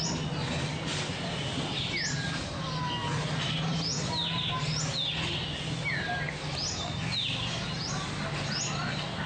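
Small birds chirping, short sharp calls that drop in pitch, repeated about once a second, over a steady low hum.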